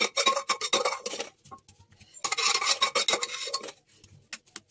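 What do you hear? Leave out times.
A perforated skimmer spoon scraping and clinking against a pressure cooker and a kadai as cooked rice is scooped from one into the other, in irregular bursts of clatter with short pauses between.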